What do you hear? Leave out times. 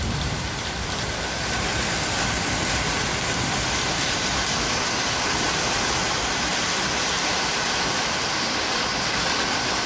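Heavy rain pouring steadily onto a street, pavement and parked cars.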